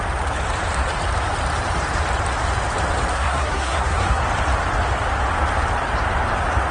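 Steady splashing of water from a garden pond's small rock waterfall, with a low rumble underneath.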